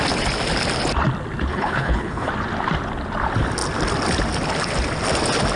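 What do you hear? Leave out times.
Breaking surf and whitewater rushing and splashing around a bodyboard at the waterline, with wind buffeting the microphone.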